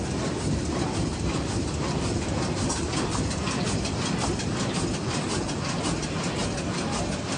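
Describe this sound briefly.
Automatic flatbed die-cutting machine running at speed, close to 7,000 sheets an hour: a steady, fast mechanical clatter from its sheet feeding and cutting cycle.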